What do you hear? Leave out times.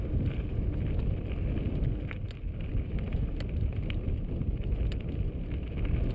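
Mountain bike running fast down a loose rocky trail: a constant rough rumble of wind on the microphone and tyres over gravel, with scattered sharp clicks and rattles from stones and the bike.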